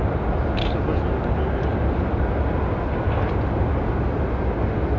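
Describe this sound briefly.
Jet airliner engines heard at a distance: a steady low rumble with a faint thin whine over it.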